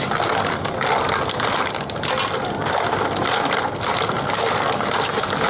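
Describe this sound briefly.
Land snail shells clattering and grinding against each other and against a metal basin as gloved hands rub them clean in water, with some splashing.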